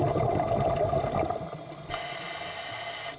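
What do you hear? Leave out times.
Scuba diver breathing through a regulator underwater.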